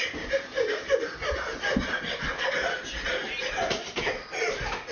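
A scuffle between two people: wordless yelling and laughter over rustling, with a few slaps and knocks.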